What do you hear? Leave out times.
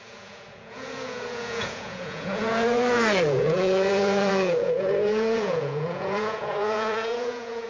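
A rally car passing at speed on a gravel stage.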